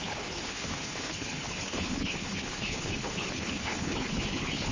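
Steady hiss of light rain falling, with a single sharp knock near the end.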